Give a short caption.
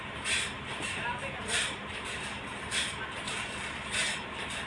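Forklift engine running while it lifts and moves logs.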